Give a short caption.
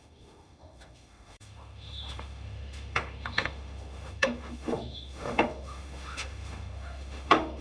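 Metal clicks and knocks from an antique lathe's carriage handwheels, levers and slides being turned and moved by hand.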